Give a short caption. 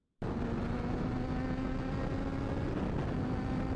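Honda CBR600RR's inline-four engine running at a steady pitch while riding, with a heavy rush of wind noise over the microphone.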